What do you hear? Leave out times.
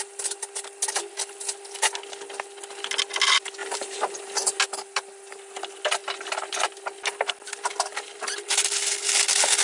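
Close handling noises: irregular light clicks, taps and rustles of things being picked up and set down.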